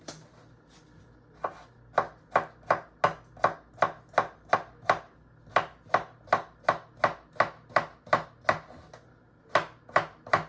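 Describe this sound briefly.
Chef's knife slicing a cucumber on a wooden cutting board.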